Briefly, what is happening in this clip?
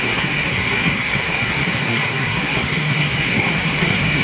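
A small engine running steadily at idle, with a fast, even low hum.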